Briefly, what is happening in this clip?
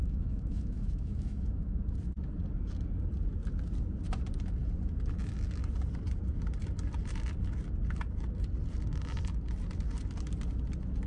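Steady low rumble inside the cabin of a moving Shinkansen bullet train, with scattered crinkles and rustles of plastic wrap and a bamboo-sheath wrapper being handled and opened.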